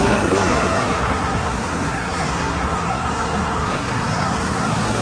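Steady road traffic noise from cars and trucks passing on a multi-lane highway.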